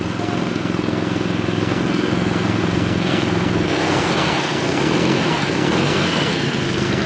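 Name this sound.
motorcycle engine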